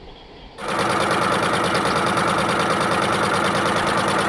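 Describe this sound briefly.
A boat engine running steadily with a fast, even chugging, heard from on board.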